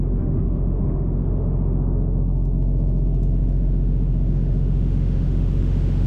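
Fishing boat's engine running with a steady low drone, along with rushing water and spray along the hull.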